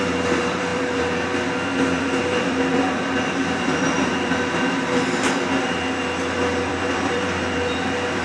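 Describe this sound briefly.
Doppelmayr 6/8-CGD/B detachable chair-and-gondola lift station machinery running as carriers roll through the terminal: a steady drone with a couple of held tones.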